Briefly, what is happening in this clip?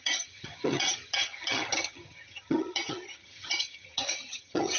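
Metal spoon scraping and clinking against a metal bowl, with soft wet plops, as a thick creamy spinach-and-chicken quiche filling is spooned out: a string of irregular sharp clicks and scrapes.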